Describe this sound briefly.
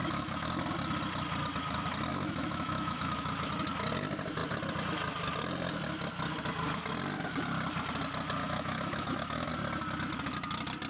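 Turbocharged Honda K-series four-cylinder engine swapped into a Toyota MR2, running on its first start-up. It runs loud and steady with small rises and falls in engine speed.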